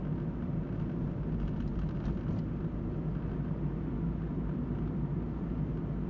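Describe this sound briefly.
A car's engine and tyre noise while driving, a steady low drone with a few faint clicks.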